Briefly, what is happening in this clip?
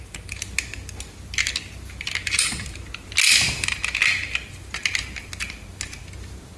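Close-up handling of slime and a small plastic toy.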